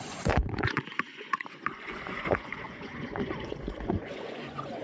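Phone microphone dipped under shallow stream water: a sudden knock and splash about half a second in, then muffled underwater sound with scattered sharp clicks and knocks.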